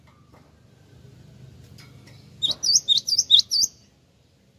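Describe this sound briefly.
Cinereous tit (gelatik wingko) singing.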